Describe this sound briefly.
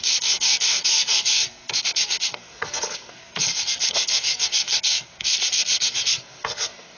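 A foam ink blending tool is scrubbed against the edges of a paper journal page to apply black ink.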